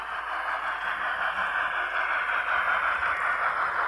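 N-scale Broadway Limited Big Boy model steam locomotive running past under DCC, its onboard sound decoder playing the engine's steam sound as a steady hiss through the small speaker.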